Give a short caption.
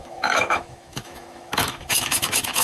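Small plastic toy food pieces being handled and set down in a toy kitchen's plastic dish basket and on its counter: clusters of plastic clicks, taps and scrapes with short pauses between them.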